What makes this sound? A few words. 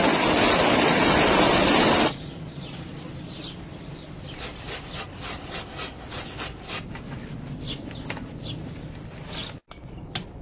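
vegetable peeler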